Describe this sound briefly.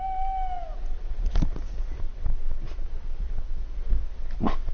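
Wolf-dog whining.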